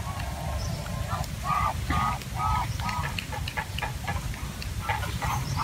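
Animal calls: a run of short repeated calls, a few a second, starting about one and a half seconds in, over a steady low rumble.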